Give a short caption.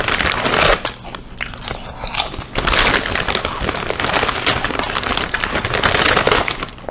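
Loud crunching and chewing of Ruffles ridged potato chips, in bouts with short pauses between mouthfuls, with the chip bag crinkling as a hand reaches into it.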